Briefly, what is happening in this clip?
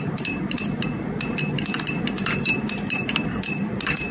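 Glass stirring rod clinking against the inside of a small glass beaker as a solution is stirred.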